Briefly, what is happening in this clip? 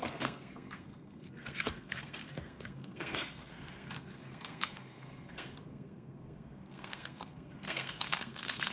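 Paper wax-pack wrappers of 1991 Donruss baseball cards being torn open and crinkled. The tearing comes in scattered bursts.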